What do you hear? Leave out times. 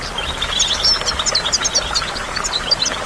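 European goldfinch singing: a long, fast run of twittering, tinkling notes, over the steady rush of running water.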